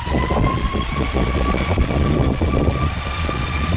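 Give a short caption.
A twin-engine jet airliner's engines spool up for takeoff.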